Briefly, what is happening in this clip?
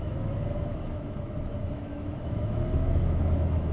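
Isuzu Erga CNG (natural-gas) city bus heard from inside the cabin.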